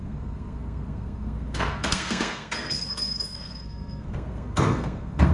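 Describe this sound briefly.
Irregular knocks and clanks of faucet parts and hand tools being handled at a commercial kitchen sink during a faucet replacement, over a steady low hum.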